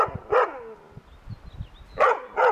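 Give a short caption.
Rough collies barking in bursts of two to four loud barks, with short pauses between the bursts.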